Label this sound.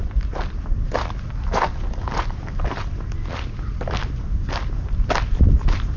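footsteps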